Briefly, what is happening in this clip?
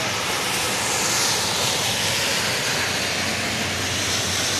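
Heavy rain falling steadily on a street and pavement, an even hiss.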